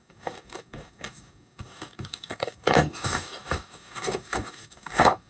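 A handheld tape runner laying adhesive onto a cardstock panel in short rasping strokes, among small clicks of paper being handled. The loudest stroke comes about two and a half seconds in.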